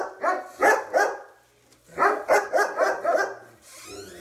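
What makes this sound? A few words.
dog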